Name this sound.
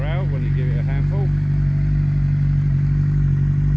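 motorcycle engine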